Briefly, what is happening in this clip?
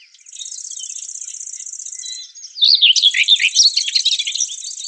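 Small songbirds chirping and twittering in several lively bouts.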